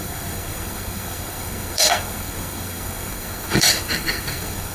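Two sharp clicks of a small table lamp's switch, about two seconds apart, as the lamp is switched on and off.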